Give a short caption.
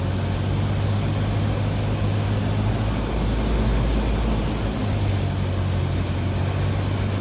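Light aircraft's engine and propeller drone heard from inside the cabin, with airflow noise, as the plane descends on approach to land. The drone is steady, its low tone shifting slightly a few times.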